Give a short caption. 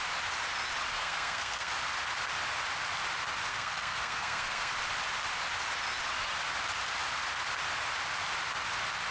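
A steady, even hiss of outdoor ambient noise that sounds like rain.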